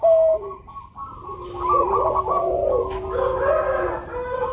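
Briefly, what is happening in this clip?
Bangkok-strain zebra doves (perkutut) cooing, with their calls overlapping. Each call is a quick stuttering run of notes that ends in a drawn-out coo, repeated again and again.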